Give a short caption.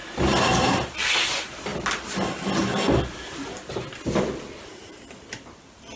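Handling noises as a person gets up from a chair at a table: rustling and shuffling.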